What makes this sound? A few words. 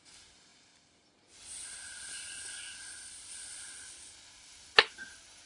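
quenching metal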